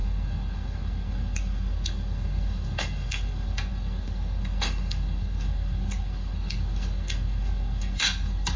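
Close-up eating sounds: scattered soft mouth clicks and smacks from chewing rice and boiled pork eaten by hand, over a steady low hum. Near the end there is one sharper clink from a metal ladle in a ceramic soup bowl.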